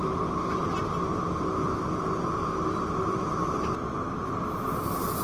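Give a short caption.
Electric metro train running.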